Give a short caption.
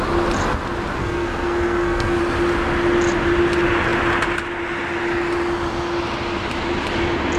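Jet engine roar of a Boeing 777-300ER's GE90 engines at takeoff thrust, steady and loud with a constant hum running through it, as the airliner rolls down the runway and lifts off.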